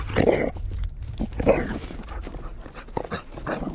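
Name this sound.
dog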